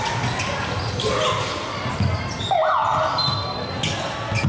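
Basketball bouncing on a hardwood court in a large echoing sports hall, a few separate thuds amid players' voices, with a brief high-pitched sound about halfway through.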